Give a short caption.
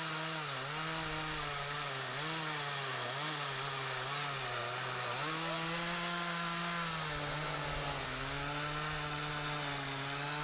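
A two-stroke chainsaw running and cutting wood, its pitch rising and falling again and again with the throttle.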